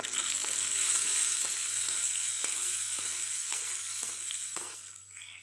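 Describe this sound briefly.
Hot oil tempering of green chilli, curry leaves and ginger sizzling as it is poured from a pan into curd.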